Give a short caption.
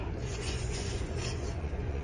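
Close-up eating sounds: a few short slurps and chews as cooked shellfish is bitten and sucked out of its shell, over a steady low rumble.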